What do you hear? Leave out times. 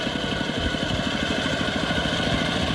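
Single-cylinder Kubota ZT diesel engine of a two-wheel walking tractor running steadily under load, dragging a harrow through paddy mud. The engine note stays even throughout, with a fast, dense firing pulse.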